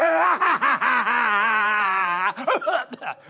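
A man's theatrical mad-scientist cackle: a loud, quavering laugh in quick pulses, held for about two and a half seconds before breaking off.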